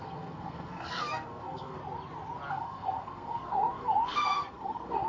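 Domestic geese honking, two loud harsh honks about a second in and near the end, over a siren wailing in a fast up-and-down yelp about three times a second.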